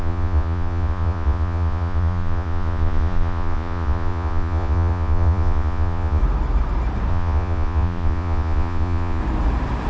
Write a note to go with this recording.
recording on a parking lot under the traffic road